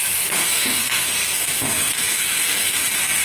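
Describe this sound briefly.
Diced meat and carrot strips frying in a wok with a steady sizzle.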